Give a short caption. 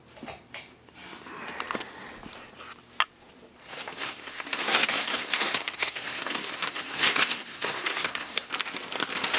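Newspaper packing and plastic bags crinkling and rustling as they are handled and unwrapped by hand.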